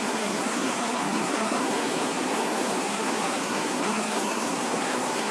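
Fast-flowing floodwater rushing past submerged houses: a steady, even rush of water that does not change.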